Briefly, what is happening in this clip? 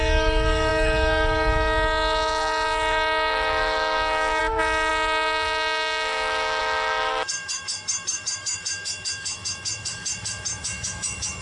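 Diesel locomotive air horn blowing a long chord while the train drives through deep snow.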